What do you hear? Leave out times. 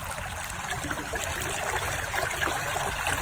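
A river flowing steadily, with a continuous rush of moving water.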